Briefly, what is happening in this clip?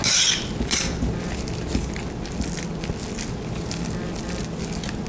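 A metal spoon stirring a thick urad dal flour-and-water batter in a stainless steel bowl: quiet scraping, with a few sharper clinks of the spoon against the bowl.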